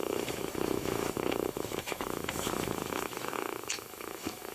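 A kitten purring steadily, with two sharp clicks near the end.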